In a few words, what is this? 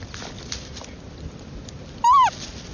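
monkey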